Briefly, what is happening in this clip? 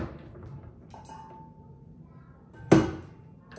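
Tumblers, tubs and canisters being set down into clear plastic storage bins.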